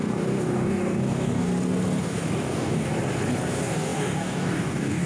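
Low engine rumble of a vehicle, loudest in the first few seconds and slowly fading.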